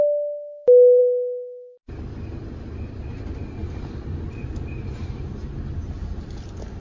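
A two-note descending chime, each note struck and fading over about a second. Then a steady low rumble of a moving vehicle.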